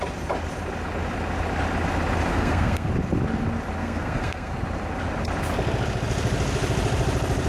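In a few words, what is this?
passenger train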